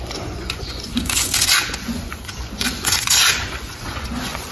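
Hook-and-loop straps on new Equilibrium Tri-Zone cross-country horse boots being pulled open to free them from their card packaging: a few short rasping rips, the two longest about half a second in and about two and a half seconds in.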